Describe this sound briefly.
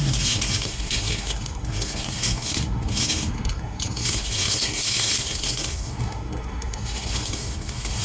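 Metal necklace chains jingling and clinking as they are handled, a run of small rattles and clicks.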